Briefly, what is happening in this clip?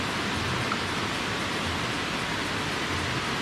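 Steady rush of a rocky waterfall cascade, an even hiss of water.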